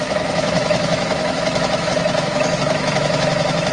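Brother Pacesetter Super Deluxe sewing machine running steadily, sewing a decorative stitch pattern on denim, its needle going in a fast, even rhythm.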